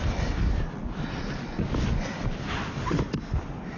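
A terry towel rubbing and wiping over the lid of a hard plastic case, with a few light knocks and a sharp click near the end.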